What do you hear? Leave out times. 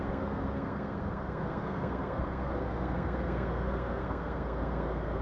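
Cummins 855 straight-six diesel of a 1952 Kenworth CD521 truck running under way through dual 7-inch exhaust stacks, with road noise.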